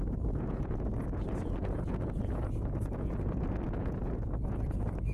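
Wind buffeting a smartphone microphone on the open deck of a moving river cruise ship: a steady, loud, low buffeting noise with constant flutter.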